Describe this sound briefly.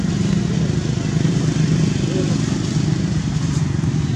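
A steady low engine-like drone, as from a vehicle idling or running nearby, with faint indistinct voices behind it.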